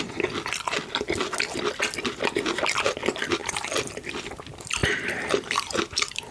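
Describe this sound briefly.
Close-miked chewing: wet, smacking mouth sounds and bites of meatballs in gravy and green beans, with short clicks of a fork on the food.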